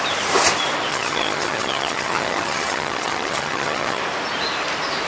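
Steady rush of river water running over a shallow riffle, with a few faint bird chirps and a brief soft rustle about half a second in.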